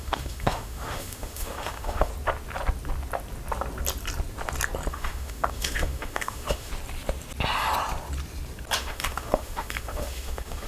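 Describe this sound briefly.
Close-miked chewing of masala Maggi noodles, with many wet mouth clicks and smacks.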